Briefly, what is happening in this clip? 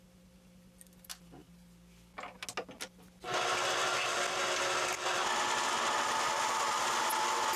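Mini lathe with a radius tool cutting a curved groove into black acetal (plastic) round stock to form a bending mandrel.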